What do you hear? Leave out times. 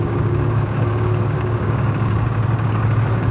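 Engine of a heavy, big-rig-style pickup truck running at low revs as it slowly tows a large enclosed trailer past: a steady low drone.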